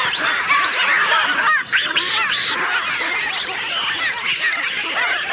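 A dense chorus of many animals calling at once: short, overlapping squawks and yelps that never let up.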